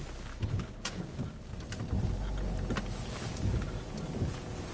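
Campervan engine running, heard from inside the cab as a steady low rumble just after starting up, with a few sharp clicks over it.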